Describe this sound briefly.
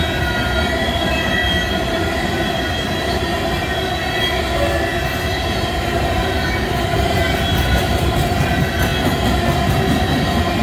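Freight train of coal hopper cars rolling steadily past: a dense rumble of wheels on rail with several steady high tones above it.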